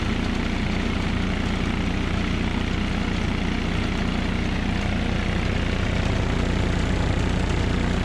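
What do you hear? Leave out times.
MEP-802A military diesel generator running steadily under a heavy electrical load, a little over 100%, from plugged-in heaters and hair dryers.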